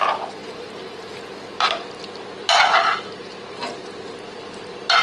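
A metal spoon scraping across a frying pan, pushing cooked chicken, onion and bell pepper out into a pot of potatoes: about six short, uneven scrapes, the longest near the middle.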